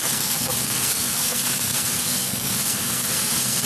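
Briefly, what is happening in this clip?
Shimeji mushrooms sizzling as they fry in a nonstick frying pan.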